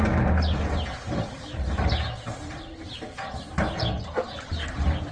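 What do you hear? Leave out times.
Farmyard animals and birds calling.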